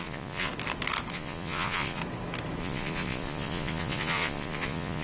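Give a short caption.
A Rubik's Cube being twisted quickly by hand: a rapid, irregular run of plastic clicks and clacks as its layers turn, with a few louder clacks among them.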